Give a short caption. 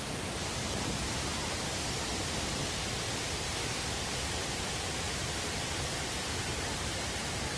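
Steady, unbroken rush of a large waterfall pouring heavily over rock into a churning pool.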